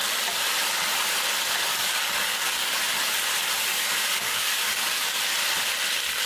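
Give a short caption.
A bowl of sauce sizzling hard as it hits a hot wok of fried beef and onions. A wooden spatula stirs it.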